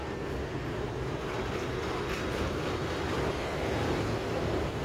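Steady street traffic noise, a continuous rushing rumble with no single event standing out.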